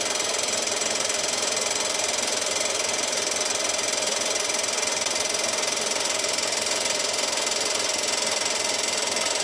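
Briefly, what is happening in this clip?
Milling machine spindle running a fly cutter through a finishing pass on a cast-iron exhaust manifold flange: a steady machine whine mixed with cutting noise.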